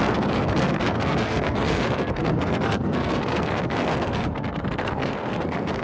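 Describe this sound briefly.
Steady road and wind noise heard from inside a vehicle cruising on an expressway.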